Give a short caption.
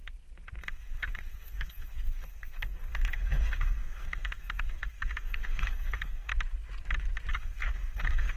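Mountain bike descending a rough forest singletrack: tyres crackling over dirt, roots and stones and the bike rattling, getting louder and quieter as the pace changes. Heavy wind buffeting on the camera microphone underneath.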